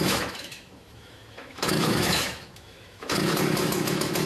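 McCulloch 610 chainsaw's two-stroke engine being pull-started: two short bursts of cranking on the starter cord, then it catches about three seconds in and keeps running steadily. This is its first start after sitting unused for over two years, with a freshly freed carburettor float, and it is not yet tuned.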